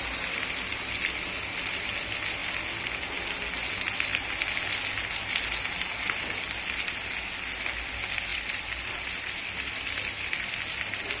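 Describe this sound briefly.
Small cornflour-coated fish frying in hot oil in a pan: a steady sizzle with many fine crackles as more fish are laid into the oil.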